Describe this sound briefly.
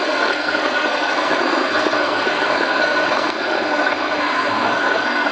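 Kei truck driving slowly over rough ground, heard close to the front wheel: the small engine running, with the body and suspension rattling.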